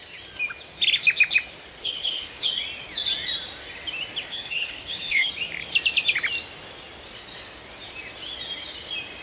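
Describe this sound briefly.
Birdsong: birds chirping and whistling, with short rising and falling notes and several rapid trills.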